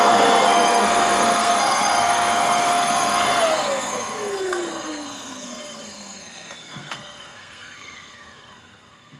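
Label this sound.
vacuum cleaner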